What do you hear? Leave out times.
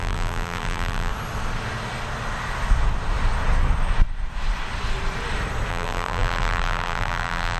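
Claas Lexion 770 TT combine harvester running under load while harvesting grain: a steady engine drone with the rush of its threshing machinery.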